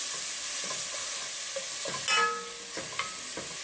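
Chopped onion and garlic sizzling in oil in a stainless steel pot while a wooden spatula stirs them, scraping and tapping on the pot. There is one sharper knock with a brief ring about halfway through.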